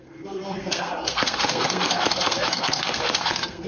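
Airsoft electric rifle firing on full auto: a fast, even rattle of shots, about a dozen a second, starting about one and a half seconds in and lasting about two and a half seconds.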